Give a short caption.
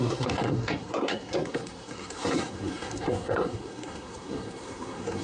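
Open safari vehicle driving slowly off-road through thicket: the engine runs steadily underneath while branches and brush knock, crack and scrape against the body, with bumps and rattles coming in irregular clusters.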